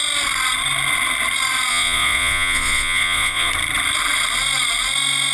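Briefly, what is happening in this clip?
Timberjack 201 log skidder's engine running under way, heard up close: a loud, steady drone whose pitch rises and falls a few times as the throttle changes.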